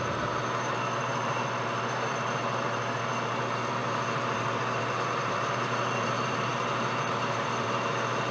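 Metal lathe running with its four-jaw chuck spinning, a steady mechanical hum with a faint high whine from the drive.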